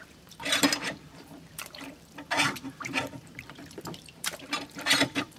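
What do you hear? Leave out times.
Muddy puddle water splashing in irregular short bursts, stirred by a hand cranking a car's scissor jack at the water's surface.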